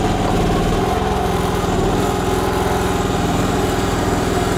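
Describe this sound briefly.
Briggs gas engine of a KYMRON XH14 mini excavator running steadily while it digs.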